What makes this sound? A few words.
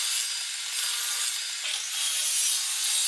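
saw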